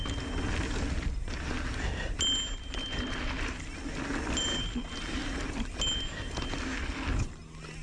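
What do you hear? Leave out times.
Mountain bike riding a packed-dirt pump track: wind rushing over the action camera's microphone and knobby tyres rolling on dirt. A thin high whine comes and goes several times.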